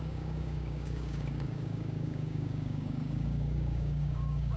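A small engine running steadily at idle, a low even drone.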